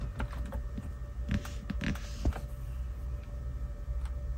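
Button clicks on a Toyota RAV4's infotainment head unit, a handful of short scattered clicks as a gloved finger presses its hardware buttons, over a faint low steady hum.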